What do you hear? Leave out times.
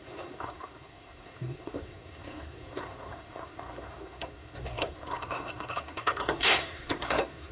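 Aluminium angle bracket and tools handled on a workbench: small clicks and rustles.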